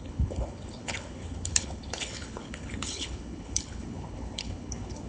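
Someone chewing a spoonful of rice and soup close to the microphone: soft wet mouth clicks and smacks at irregular intervals.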